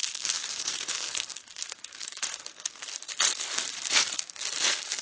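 Clear plastic wrapping of a makeup brush set crinkling and rustling as it is handled and pulled open, with louder sharp crackles about three, three and a half and four and a half seconds in.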